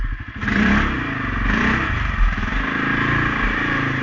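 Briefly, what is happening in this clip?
CFMOTO CForce 500S ATV's single-cylinder engine running at low speed, with scattered thuds and clatter over rough trail.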